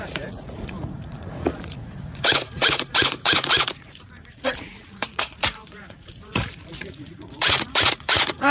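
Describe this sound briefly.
Airsoft rifle firing four bursts of rapid shots.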